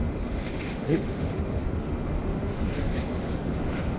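Wind buffeting the microphone, a steady low rumble, with two short bursts of higher hissing noise about half a second in and again around two and a half seconds in.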